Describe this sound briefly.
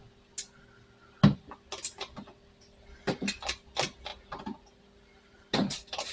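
Hand trigger spray bottle squirting soapy water around the cooling-system hose connections in short repeated spritzes, some in quick runs, with a couple of dull knocks. This is a leak check on the cooling system under 10 PSI from a pressure tester.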